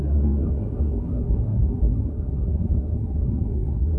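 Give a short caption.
Low road and engine rumble of a car driving, picked up by a dash camera inside the cabin.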